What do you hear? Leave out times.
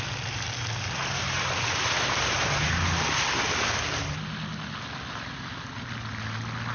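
Ram 1500 Rebel's 5.7 L HEMI V8 running as the pickup drives close past through wet mud.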